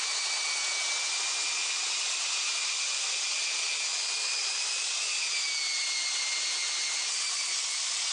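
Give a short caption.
Homemade sanding pad on an electric drill, sanding an epoxy-coated fibreglass (FRP) boat hull.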